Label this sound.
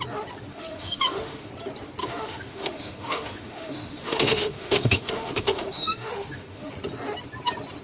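pedal boat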